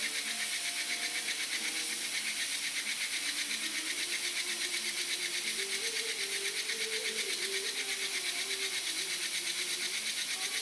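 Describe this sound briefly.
Compressed-air blow gun hissing steadily at the cutting tool of a CNC lathe turning a steel workpiece, with fainter wavering tones underneath.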